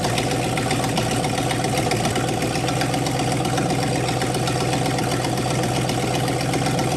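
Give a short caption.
An old Dodge police sedan's engine idling steadily, with no change in speed. It is left running so the automatic transmission's fluid level can be checked.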